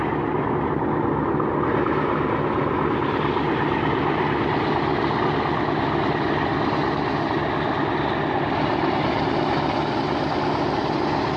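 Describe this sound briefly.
Loud, steady drone of a river passenger launch's engine, with the wake churning and rushing along the hull.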